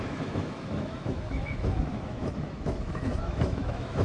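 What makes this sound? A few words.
drum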